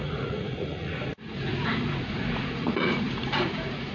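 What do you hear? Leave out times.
Kitchen clatter.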